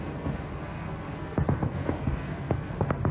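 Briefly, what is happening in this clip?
Wind buffeting the microphone over a steady low rumble.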